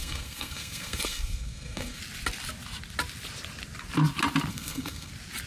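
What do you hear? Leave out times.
Steel-pipe digging bar striking and prying at hard, dry, cracked clay: irregular sharp knocks.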